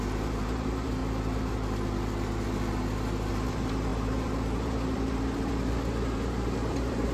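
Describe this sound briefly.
Vintage farm tractor engines running steadily under load while driving through deep snow, the tractor carrying the microphone loudest, its engine note holding even with only small dips.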